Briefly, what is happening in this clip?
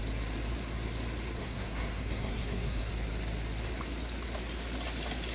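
Fast, muddy stream water rushing over rocks.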